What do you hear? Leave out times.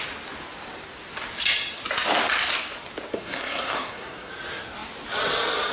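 A person moving about a room.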